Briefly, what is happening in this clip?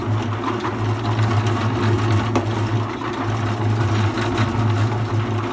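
Small electric concrete mixer running, its drum turning with a steady, slightly pulsing motor hum.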